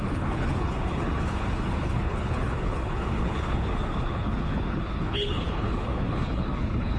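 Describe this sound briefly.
Steady engine and road noise from a moving vehicle on an open road.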